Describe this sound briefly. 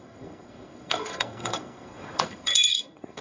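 Screws being backed out of a small bracket on an IBT belt unit with a nut driver: faint scattered clicks.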